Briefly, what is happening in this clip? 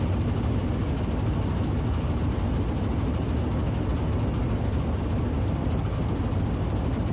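Combine harvester running as it cuts grain: a loud, steady mechanical noise from the engine and working machinery.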